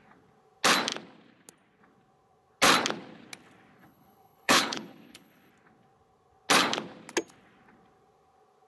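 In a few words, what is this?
rifle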